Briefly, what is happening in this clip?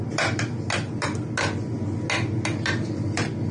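Metal spoon tapping and scraping against a square stainless steel cake ring while spreading mashed potato in it.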